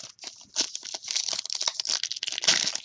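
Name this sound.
card pack wrapper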